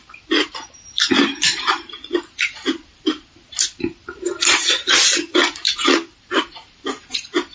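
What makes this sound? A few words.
chewing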